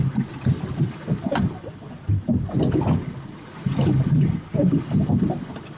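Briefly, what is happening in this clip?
Water sloshing and splashing beside a boat as a hooked mutton snapper thrashes at the surface, a few sharp splashes standing out, over a gusty rumble of wind on the microphone.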